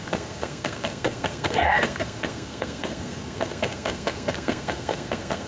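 Fan brush dabbing oil paint onto a stretched canvas: faint, irregular light taps of bristles on canvas, about three or four a second, as leaves are tapped on. One brief louder sound about one and a half seconds in.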